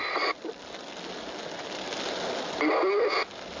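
Two-way radio hissing with static after a transmission ends, broken about three seconds in by a short burst of a clipped radio voice, then hissing again.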